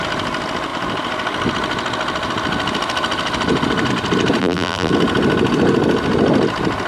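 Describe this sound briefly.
Two-wheel walking tractor's single-cylinder diesel engine running steadily as its cage wheels churn through flooded paddy mud.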